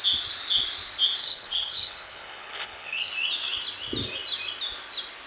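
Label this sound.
bird video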